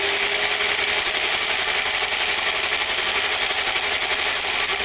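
Electric sewing machine running at a steady speed, stitching a straight seam, its motor humming under a fast, even clatter of the needle mechanism; it stops near the end.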